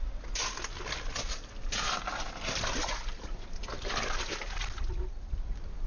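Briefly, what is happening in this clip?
Strong wind buffeting the microphone with a constant low rumble, and several loud bursts of splashing, rushing water over it.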